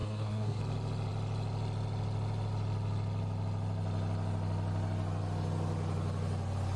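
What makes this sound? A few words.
truck engine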